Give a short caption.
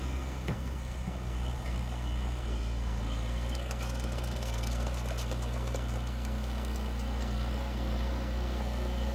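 Diesel engine of heavy earthmoving equipment running steadily.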